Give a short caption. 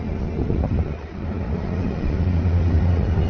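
Diesel locomotive of a passenger train arriving and passing close by.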